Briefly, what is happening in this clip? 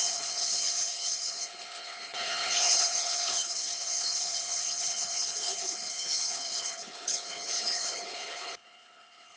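Table saw of a combination woodworking machine running with a steady whine while its blade rips wooden boards, a hissing sawing noise that comes and goes as each board is fed through. The sound breaks off and resumes abruptly several times.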